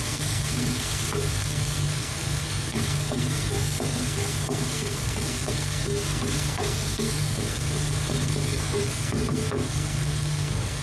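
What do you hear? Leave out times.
Ground beef sizzling in a frying pan as a wooden spatula stirs it, clicking and scraping against the pan.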